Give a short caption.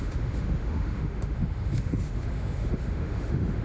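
Wind buffeting the microphone as a steady, gusty low rumble, with a few faint cracks and clicks from crab shell being pulled apart and chewed.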